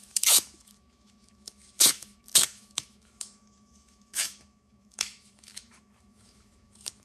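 Thin plastic bag crackling and snapping as it is pulled apart and pressed into place by hand: about eight short, sharp crackles spread irregularly, with quiet between them.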